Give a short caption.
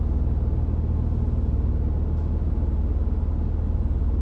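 2021 New Flyer XDE40 diesel-electric hybrid bus running between stops, heard from inside the bus.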